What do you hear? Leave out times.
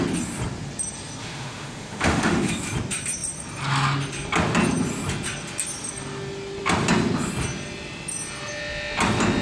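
Automatic pipe hole punching machine punching slots in a rectangular metal tube.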